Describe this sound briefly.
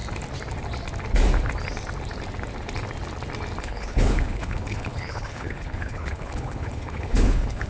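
Chicken curry boiling in a large pan over a fire.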